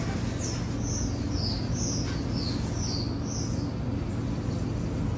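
A songbird in the trees twittering: a quick series of about eight short, high chirps, each sliding down in pitch, over about three seconds, then it stops. A steady low rumble runs underneath.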